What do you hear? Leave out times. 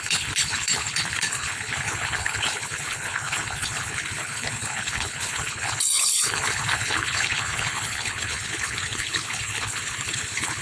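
Tilapia and bok choy in coconut milk bubbling at a boil in a pan: a steady bubbling, crackling hiss.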